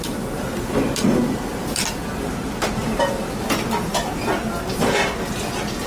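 Irregular light clinks and knocks of metal kitchenware and utensils, about ten in all, over a steady low background.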